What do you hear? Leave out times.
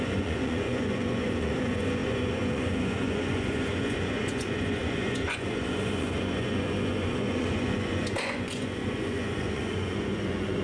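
A potter's wheel running steadily, its motor giving a constant hum while small pots are thrown off a hump of wet clay, with a few faint clicks.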